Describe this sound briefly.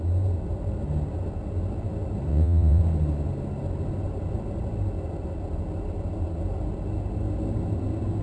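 Ruf CTR's twin-turbo flat-six running at low revs, heard from inside the cabin.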